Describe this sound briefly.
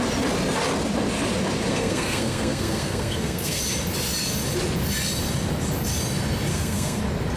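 A long freight train of boxcars rolling past close by, a steady loud rumble and clatter of steel wheels on the rails.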